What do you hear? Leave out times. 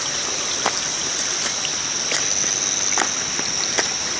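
Small rocky forest stream flowing and trickling over stones, a steady water hiss.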